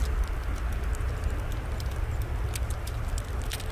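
Ice pellets from an ice storm ticking irregularly on the icy ground and the camera, over a steady low rumble.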